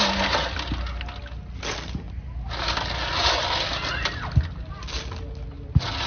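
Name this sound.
water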